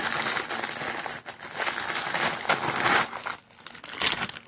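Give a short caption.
Clear plastic wrapping crinkling and rustling as a folded cloth apron is worked out of its plastic bag by hand.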